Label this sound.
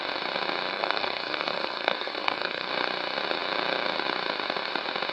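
static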